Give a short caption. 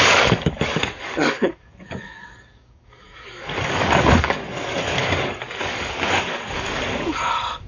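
Shovel scraping and knocking in a bin while heavy, wet sludge is scooped out.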